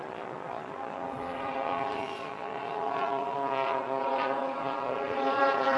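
HSD Super Viper 105 mm electric ducted-fan model jet whining as it taxis. The whine rises slowly in pitch and grows louder as the fan speeds up.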